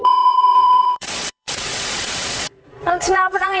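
TV test-pattern transition effect: a loud, steady, high-pitched test-tone beep for about a second, then two bursts of television static hiss. A woman starts speaking near the end.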